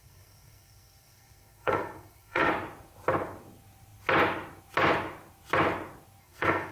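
Knife chopping mushrooms on a cutting board: eight sharp knocks, about one every three-quarters of a second, starting about one and a half seconds in.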